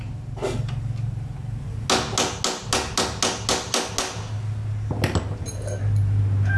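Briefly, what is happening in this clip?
Hammer tapping a T-handle tool set against a motorcycle clutch to loosen the clutch spring bolts: two quick runs of about ten sharp metallic knocks each, with a single knock between them.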